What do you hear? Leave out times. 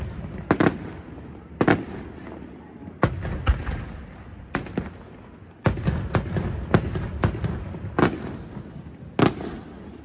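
Aerial firework shells bursting in quick succession.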